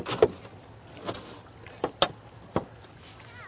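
Wooden oars knocking and clunking in their oarlocks and against a rowboat as they are shipped. There are about six short, sharp knocks at uneven intervals.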